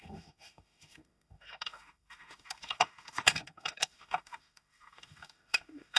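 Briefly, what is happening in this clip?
Brown file-folder card being pressed and handled by hand: soft rustling.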